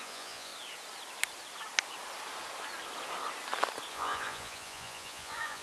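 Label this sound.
goose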